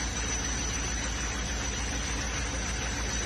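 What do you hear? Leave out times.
Steady low hum of the halted train's diesel locomotive idling.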